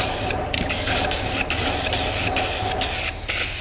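Aerosol can of silver spray paint hissing as it sprays, with a couple of brief breaks where the nozzle is let go.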